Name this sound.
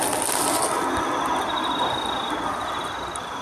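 insects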